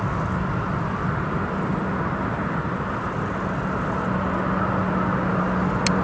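Airbus A330 jet engines on landing approach: a steady rumble with a low held hum, growing a little louder toward the end. A single sharp click about six seconds in.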